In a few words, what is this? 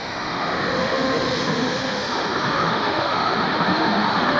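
freight train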